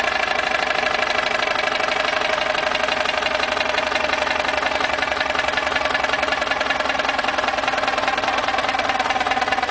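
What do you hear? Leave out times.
Huge antique multi-cylinder stationary engine running with a rapid, even exhaust beat. Its pitch rises and falls gently as the speed changes.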